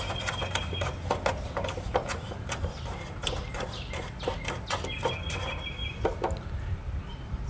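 A run of light clicks and scrapes as the small retaining nut of a gas grill's push-button igniter is unscrewed by hand from the steel control panel. A bird calls faintly twice in the background, near the start and again about five seconds in.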